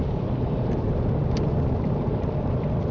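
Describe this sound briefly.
Steady car cabin noise at about 55–60 mph on a soaked road: engine and tyre noise with rain and spray on the car.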